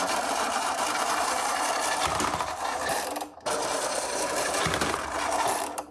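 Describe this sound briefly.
Plastic toy garbage truck rolling along, its geared drive giving off a loud, continuous whirring rattle.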